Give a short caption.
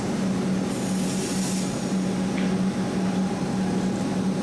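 Victorian Railways Tait 'Red Rattler' electric suburban train moving off along the platform: a steady electric hum over the rumble of its wheels on the track.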